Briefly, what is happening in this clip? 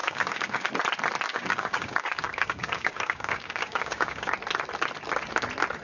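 Audience applauding.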